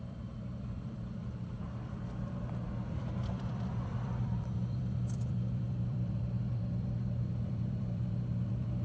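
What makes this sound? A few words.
relay cabinet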